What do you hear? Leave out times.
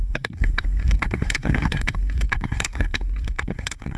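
Aftermath of an explosive demolition in sand: the low rumble of the blast dies away while falling sand and debris patter and click down around the microphone.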